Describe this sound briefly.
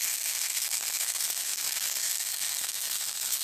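Pieces of pork neck and sausages sizzling on a hot thick griddle, a steady frying hiss.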